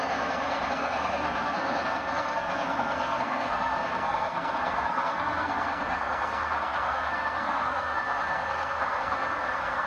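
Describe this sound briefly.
Model freight train of tank cars rolling past on metal track: a loud, steady rumble of wheels on rail.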